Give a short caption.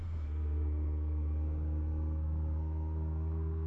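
Exhaust of a decat Mazda MX-5 NB's four-cylinder engine (catalytic converter removed), heard at the tailpipe while driving.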